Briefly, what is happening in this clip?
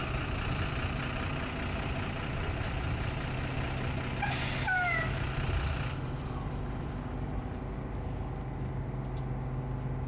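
City bus engine running with a steady low hum.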